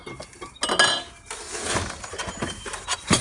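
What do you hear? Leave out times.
Metal grill legs clinking and rattling against each other as they are handled and set down on a wooden deck.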